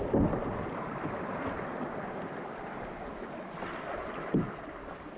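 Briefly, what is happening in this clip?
Kayak paddling on a river.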